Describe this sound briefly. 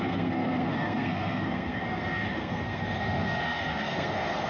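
Airbus A319-111's CFM56 turbofan engines on final approach with the landing gear down, passing low overhead.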